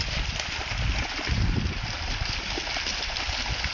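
Sea water washing and splashing at the shoreline, a steady rush with an uneven low rumble.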